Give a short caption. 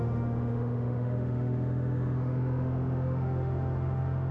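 Ford Fiesta Rally3's turbocharged three-cylinder engine driven hard on a rally stage, its pitch climbing and dropping in steps as it shifts through the gears, with stretches held at steady revs.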